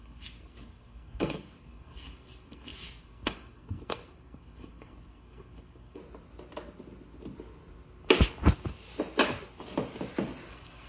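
Scattered clicks and knocks of a plastic tail lamp housing being worked loose and pulled off a 1986 Pontiac Trans Am's rear panel, with a quick run of louder knocks and rattles about eight and a half to ten and a half seconds in.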